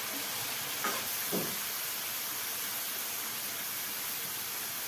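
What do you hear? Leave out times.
Metal spatula scraping and knocking against a metal kadhai as diced bottle gourd peel is stir-fried, over a steady sizzle of the frying.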